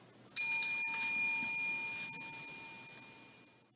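A chrome desk service bell struck once about half a second in, giving a bright ding whose ringing fades away over about three seconds.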